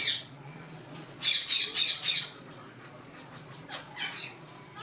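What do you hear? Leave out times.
Indian ringneck parakeets squawking in harsh, high-pitched calls, given in quick runs of two to four with short pauses between the runs.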